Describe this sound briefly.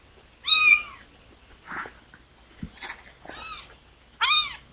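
Bottle-fed kittens mewing: about four short, high, arching mews with a couple of fainter ones.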